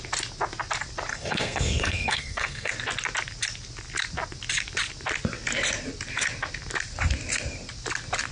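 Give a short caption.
Kitten suckling at a nursing bottle, slurping.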